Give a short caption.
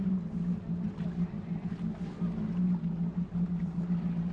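Jet ski engine running steadily at low speed: a loud, even drone that wavers slightly in pitch, with water noise underneath.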